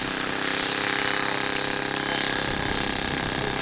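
Supercharged YS 91 FZ four-stroke glow engine of a radio-controlled P-51 model running at a steady pitch.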